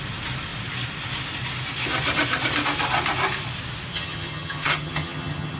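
Bean sprouts and pork sizzling in a frying pan while being stirred with chopsticks. About two seconds in comes a quick run of chopstick clatters against the pan, and near five seconds a single sharp knock as the pan is set back down on the induction hob.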